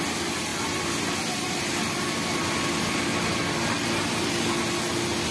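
Steady din of industrial sewing machines running, among them a Kansai multi-needle machine stitching a knit waistband.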